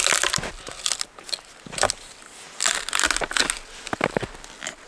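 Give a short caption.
Dead branches cracking and snapping as they are wrenched by hand off a fallen dead tree, in a string of sharp, irregular cracks and crunches.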